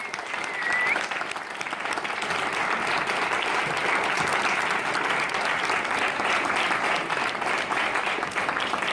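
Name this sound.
audience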